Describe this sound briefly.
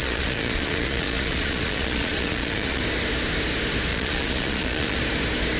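Playback of the 1982 Soviet Venera lander's audio recording from the surface of Venus: a steady hiss with a low hum and a few faint steady tones under it, unchanging throughout.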